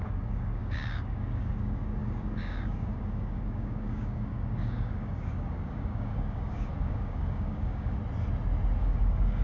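Diesel locomotive engines running with a low steady rumble that grows louder near the end, while a crow caws three times in the first five seconds.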